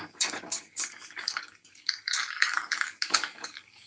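Uncooked stuffed paratha laid onto a hot tawa (flat griddle): faint, irregular small crackles and taps as the dough goes down and settles on the hot surface.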